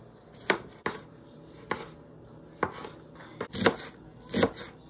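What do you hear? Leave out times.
Chef's knife slicing red cabbage on a cutting board.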